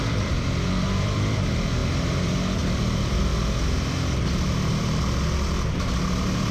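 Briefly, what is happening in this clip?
KTM Duke 390's single-cylinder engine running hard on a roller dynamometer as the rider shifts up through the gears. The quickshifter cuts the ignition briefly at each upshift, so no clutch is used.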